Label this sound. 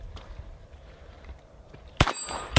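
pistol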